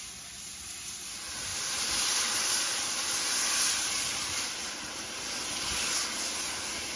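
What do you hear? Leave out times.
Steam locomotive (GWR Manor Class 7828) standing and venting steam with a steady, loud hiss.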